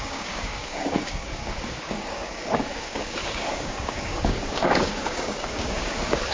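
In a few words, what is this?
mountain bike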